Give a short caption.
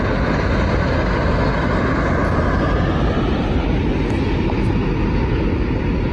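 Norfolk Southern freight train running away down the main line.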